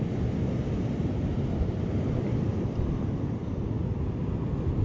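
Ocean surf breaking and washing over a rocky shoreline, a steady rushing noise, with wind buffeting the microphone.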